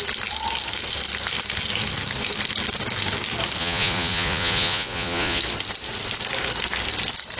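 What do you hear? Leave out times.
Curry leaves, green chillies, dried red chillies and whole spices sizzling in hot oil in a stainless-steel pan, with a steady fine crackle: the tempering (tadka) stage of a curry.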